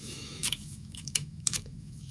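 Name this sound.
hand tools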